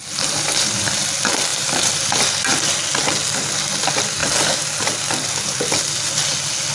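Bird offal (gizzards, hearts and livers) stir-frying in oil in a pan, with a steady sizzle and many small crackles as chopsticks stir the pieces through the seasoning. A single sharp click at the very start.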